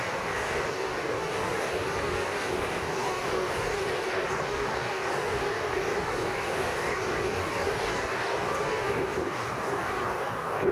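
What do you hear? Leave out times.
Two coupled Hitachi Class 802 bi-mode trains passing through a station at speed on diesel power: a loud, steady rush of wheels on rail and underfloor engines running.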